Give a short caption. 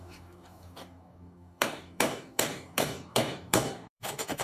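Ball peen hammer peening over steel rivets on a sickle bar mower's cutter section, hammering against a maul head used as an anvil.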